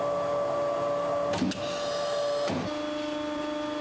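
High-pressure polyurethane metering and mixing machine running with a steady electric whine. Its pitch steps up at the start and drops back just before three seconds in, with clicks about one and a half seconds in and at the drop.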